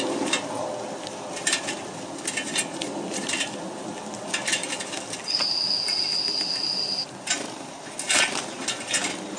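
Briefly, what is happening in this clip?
House sparrows pecking seed from a metal hopper feeder: irregular small clicks and scratches of beaks and feet on the metal tray, over a steady low background hum.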